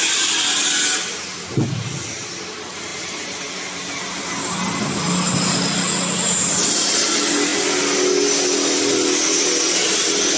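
TPE glove injection moulding machine running: a steady hiss with a machine hum. The hiss falls away after about a second and a half, there is one sharp click about one and a half seconds in, and the hiss and hum build back up again.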